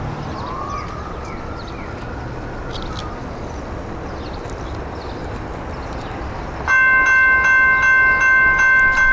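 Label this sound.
crossing bell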